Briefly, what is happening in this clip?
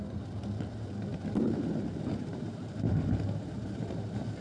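Fireworks display: rapid volleys of bangs and crackles from aerial shells and rising comets, densest through the first two-thirds.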